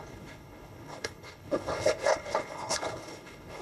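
Paper and cardstock being handled and rubbed: a light tap a little after a second in, then a cluster of rustles and taps around the middle.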